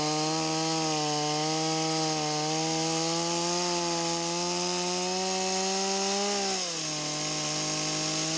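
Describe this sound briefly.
Two-stroke gas chainsaw plunge-cutting a mortise into a log, the engine held at high revs under load. Its pitch sags and recovers as the bar bites.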